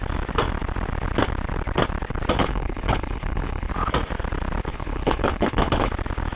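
Paintball marker shots: sharp single pops about every half second, then a quick string of five near the end, over a steady electrical buzz from the helmet-cam microphone.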